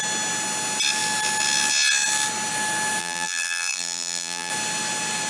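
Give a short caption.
Table saw running with a steady whine while a board is passed over the blade again and again to cut a row of narrow notches in its edge.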